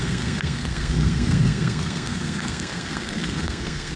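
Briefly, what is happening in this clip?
Small wood fire crackling: a steady hiss with scattered sharp pops.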